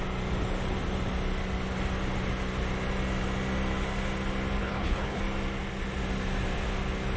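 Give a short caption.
Honda VF750F Interceptor's V4 engine idling at a standstill.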